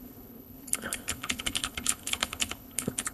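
Computer keyboard keys tapped in a quick run of about twenty clicks over two and a half seconds, starting about half a second in.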